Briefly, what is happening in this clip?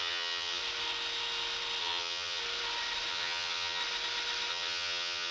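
Wood router running at high speed with a steady whine, its bit cutting a wooden turning that spins on a lathe, with the lathe running under it.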